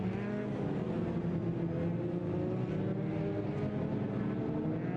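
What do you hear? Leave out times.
Several racing stock car engines running hard together, their pitch rising and falling as the cars accelerate down the straights and ease off for the bends.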